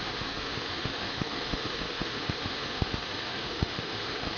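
Car engine idling, heard in the open engine bay as a steady loud rumble with rapid irregular ticking. The sound cuts off abruptly near the end.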